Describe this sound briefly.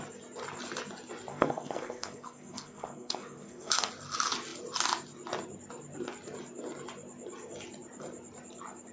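Close-up eating sounds.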